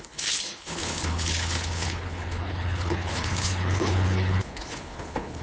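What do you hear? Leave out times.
Soft handling sounds and crinkles as butyl tape is pressed onto a metal frame and its paper backing peeled off, with a few small clicks.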